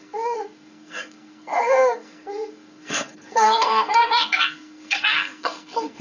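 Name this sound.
baby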